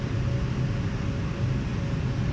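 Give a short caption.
Steady whir of equipment-room cooling fans with a low hum underneath and a faint constant tone.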